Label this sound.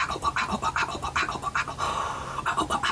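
breathing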